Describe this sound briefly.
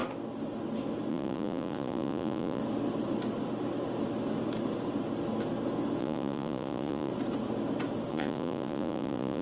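A steady mechanical hum under scattered small metallic clicks and taps, as a screwdriver and small parts are handled on the steel breaker-point plate of a 1923 Briggs & Stratton Model PB engine.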